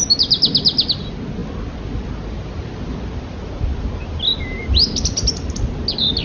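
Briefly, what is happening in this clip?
A small songbird singing.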